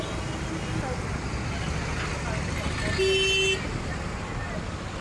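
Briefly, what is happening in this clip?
Street traffic with a steady rumble of engines.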